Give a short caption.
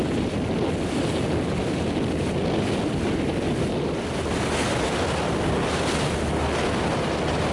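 Wind buffeting the microphone over rushing water and waves from a moving inflatable coach boat, with its outboard motor running underneath.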